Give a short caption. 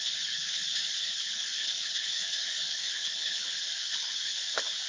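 Steady, high-pitched drone of an insect chorus, cicada-like, holding an even level throughout.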